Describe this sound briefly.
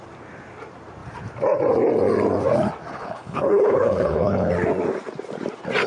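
Two huskies growling and grumbling at each other in rough play.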